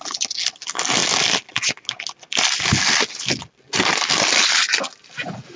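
Foil trading-card pack wrapper crinkling in several bursts as it is handled.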